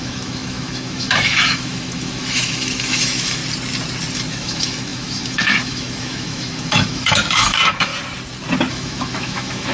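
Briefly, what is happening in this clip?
A metal utensil clinking and knocking against a frying pan as cookies deep-fry.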